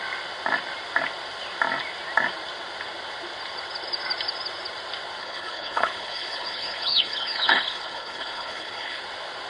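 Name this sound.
deer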